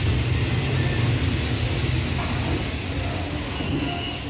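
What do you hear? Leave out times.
Passenger carriages of a train rolling slowly through a station with a steady low rumble.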